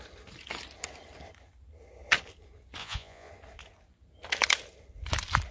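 Footsteps crunching on gravel and loose stones, irregular steps with a sharper crack about two seconds in and a quick cluster of steps near the end.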